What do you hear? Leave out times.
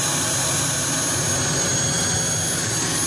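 JetCat P-180 model jet turbine in a Sebart Avanti S RC jet running steadily on the ground, a constant high-pitched whine over the jet noise.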